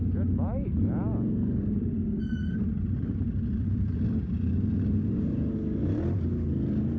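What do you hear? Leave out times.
ATV engine running steadily under throttle while riding, close to the microphone.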